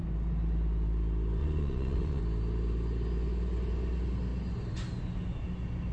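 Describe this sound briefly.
Cummins ISX diesel in a Kenworth W900L running under way, heard from inside the cab.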